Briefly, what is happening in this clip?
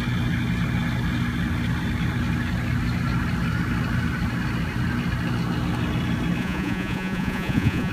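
Steady low mechanical hum of running aquarium equipment, with several held low tones and a faint hiss of moving water.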